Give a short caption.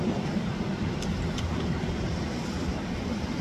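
Boeing 737 jet airliner on final approach: a steady, distant jet roar.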